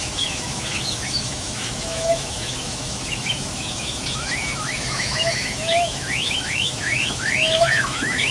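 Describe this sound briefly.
Several birds calling over a steady high insect drone.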